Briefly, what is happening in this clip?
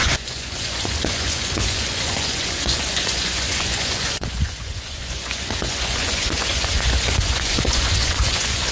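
A small waterfall: a thin stream of water falling down a rock face and splashing steadily onto the rocks below.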